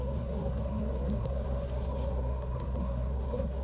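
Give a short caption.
JCB 3DX backhoe loader's diesel engine idling steadily.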